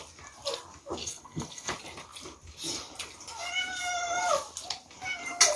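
A cat meowing once off-camera, one drawn-out call of about a second, steady and then dropping at its end, starting about three and a half seconds in. Around it are soft clicks of eating by hand from plates, with a sharper click shortly before the end.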